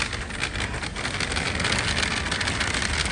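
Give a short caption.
Wheels of a rolling shopping basket rattling along a hard store floor.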